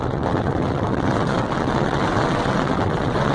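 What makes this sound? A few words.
wind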